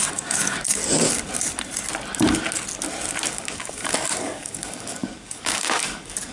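Bonsai soil and roots of a mulberry's root ball being scraped and pulled loose: irregular scratching, crumbling and tearing, with a few sharp knocks about a second, two and five and a half seconds in.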